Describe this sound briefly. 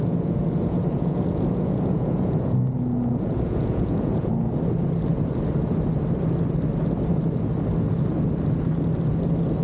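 KTM 1290 Super Duke R's V-twin engine running hard at highway speed, with wind rushing past.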